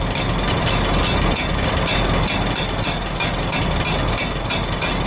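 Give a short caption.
Farmall Super H's four-cylinder gasoline engine idling steadily, heard close to the exhaust stack. The exhaust pulses come as an even run of sharp knocks, and the hinged rain-cap flapper bobs and taps on the stack with them.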